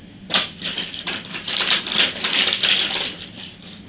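Paper being handled on a tabletop: one sharp click about half a second in, then a run of rustling, crinkling and small taps that dies down near the end, over a steady low hum.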